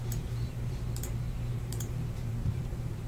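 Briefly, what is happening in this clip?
Steady low hum with about nine sharp clicks scattered irregularly over it.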